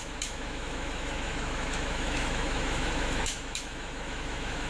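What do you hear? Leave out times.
Click-type torque wrench tightening the connecting-rod cap bolts of a Toyota 2KD diesel engine.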